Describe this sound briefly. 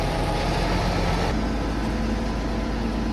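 Heavy diesel vehicles running: first a skip-loader truck, later a wheel loader, with a low steady engine hum. The sound changes abruptly several times where shots are cut together.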